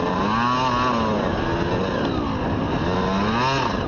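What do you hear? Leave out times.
Honda CR125 two-stroke single-cylinder dirt-bike engine revving up and down again and again.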